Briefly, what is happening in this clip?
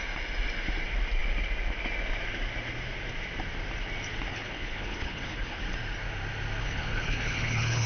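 Steady tyre and wind noise from a bicycle rolling along a paved trail.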